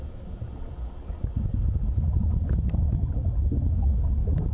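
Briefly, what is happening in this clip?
Steady low rumble of wind and water noise aboard a boat, with a few faint clicks.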